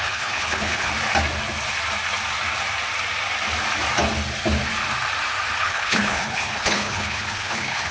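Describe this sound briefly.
Chicken pieces and sliced onions sizzling in a hot kadhai, a steady frying hiss, while a metal spatula stirs them, knocking and scraping against the pan a few times.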